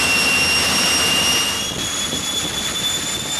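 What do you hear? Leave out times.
Rolls-Royce Derwent Mk 8 centrifugal-flow turbojet running loud: a heavy exhaust roar with a high whine that slowly rises in pitch.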